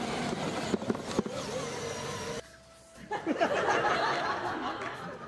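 Electric ride-on toy car (Power Wheels) running, its motor and plastic wheels rolling, cutting off suddenly about two and a half seconds in. After a short lull a different busy sound of many short sliding tones follows.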